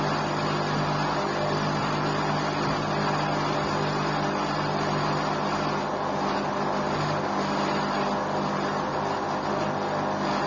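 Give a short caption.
LG Intellowasher 5 kg front-loading washing machine running a wash cycle: a steady motor hum as the drum turns the wet, soapy laundry.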